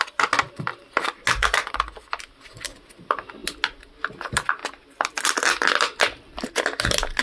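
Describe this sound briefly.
Kinder Joy egg packaging being unwrapped by hand.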